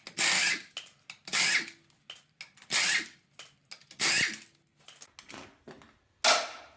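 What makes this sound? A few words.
impact wrench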